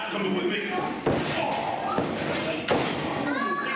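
Two sharp blows landing between wrestlers in the ring, about a second and a half apart, over crowd shouting.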